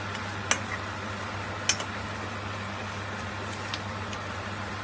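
Metal spoon stirring in a nonstick pan of simmering chicken soup, knocking against the pan in a few sharp clinks, the loudest in the first two seconds. A steady low hum and bubbling hiss run underneath.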